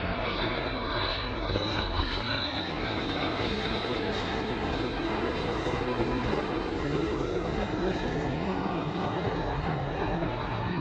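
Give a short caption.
McDonnell Douglas MD-80-series airliner on landing approach, its rear-mounted Pratt & Whitney JT8D turbofans running as it flies past.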